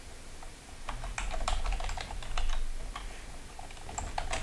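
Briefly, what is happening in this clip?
Typing on a computer keyboard: quick runs of key clicks broken by short pauses.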